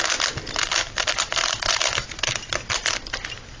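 A 3x3 Rubik's cube being turned quickly by hand through its edge-swapping algorithm: a rapid, irregular run of sharp plastic clicks and clacks as the layers snap round.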